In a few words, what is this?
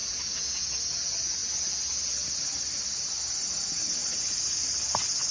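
cicada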